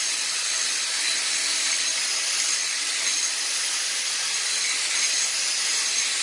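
Handheld electric angle grinder grinding down the steel end of a tractor's hydraulic top link so it fits the Cat II linkage: a steady, even, high hiss throughout.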